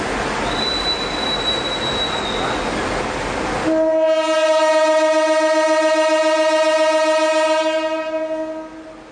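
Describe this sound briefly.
CC 201 diesel-electric locomotive running with a loud, noisy rumble.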